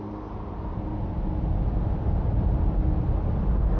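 A low, noisy rumble that swells steadily louder.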